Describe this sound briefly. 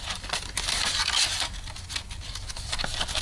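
Paper banknotes and a clear plastic binder envelope being handled.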